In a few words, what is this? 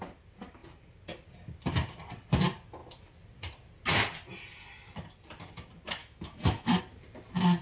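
nail gun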